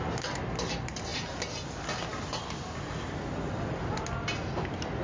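Kitchen scissors snipping through a mud crab's legs and shell in a run of sharp, irregular clicks, over a steady background hiss.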